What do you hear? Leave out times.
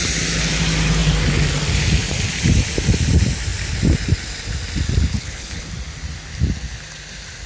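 Wind buffeting the microphone in uneven gusts.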